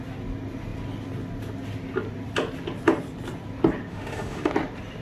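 Light, scattered clicks and taps of a metal Allen key, bolt and washer being handled and turned into the particleboard panel of a cube storage shelf, about half a dozen over a few seconds, over a faint steady hum.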